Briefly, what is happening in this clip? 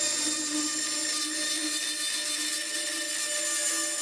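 Bandsaw running steadily with a high whine, its blade cutting a curved radius through maple plywood.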